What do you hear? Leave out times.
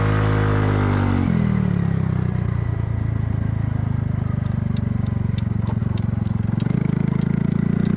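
Kymco People scooter engine running under way.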